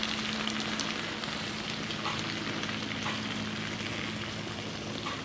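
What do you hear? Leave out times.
Cool sugar syrup poured over a tray of hot, freshly baked baklava, sizzling steadily with a fine crackle as it runs into the cuts between the fillo layers. A faint steady hum sits underneath.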